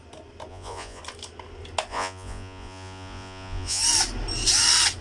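Xtra Power XPT 484 cordless drill, freshly fitted with a battery, triggered in short bursts near the end. Its motor whines up and back down each time. A few clicks and knocks from handling the drill come first.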